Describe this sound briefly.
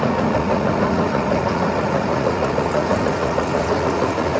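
Turret lathe running steadily while cutting a large aluminum blank held in its chuck.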